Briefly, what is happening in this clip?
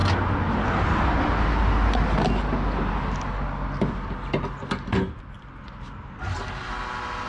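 Camper's engine running with road noise heard from inside the cab, with scattered rattles and clicks from the interior.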